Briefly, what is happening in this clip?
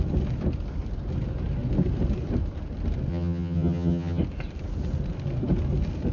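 Low, steady rumble of a car driving, engine and tyre noise picked up by a dashboard recorder inside the car.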